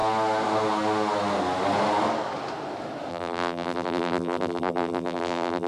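Pallet mill saw cutting through a timber, a steady pitched whine with many overtones that ends about one and a half seconds in. Then the mill machinery runs on with a few sharp knocks of wood, the loudest past the middle.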